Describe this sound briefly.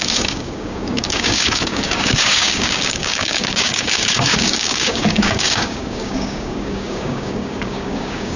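Plastic cereal bag crinkling and rustling in irregular bursts as a Bengal kitten grabs and tugs it against a person's hand.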